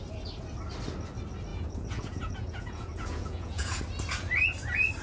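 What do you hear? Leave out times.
Small finches chirping in an aviary.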